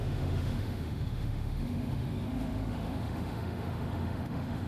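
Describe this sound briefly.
Inside a Nissan Diesel KC-RM route bus, its 6.9-litre FE6E six-cylinder diesel running slowly and idling with a steady low drone.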